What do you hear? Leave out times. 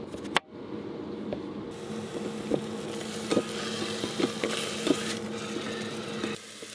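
Kitchen knife chopping vegetables on a wooden cutting board, a string of sharp taps.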